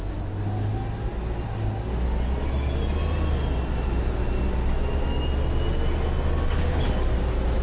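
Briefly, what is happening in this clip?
Cabin sound of a 2003 Irisbus Agora L CNG city bus under way: the steady low rumble of its Renault MGDR natural-gas engine, with rising whines as the bus gathers speed.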